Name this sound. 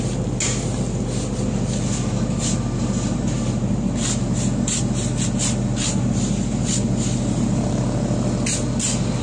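factory machinery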